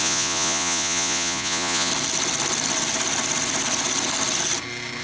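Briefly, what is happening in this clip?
Drill press spinning a coarse sanding drum with a steel axe head pressed against it: a steady motor hum under a loud grinding hiss.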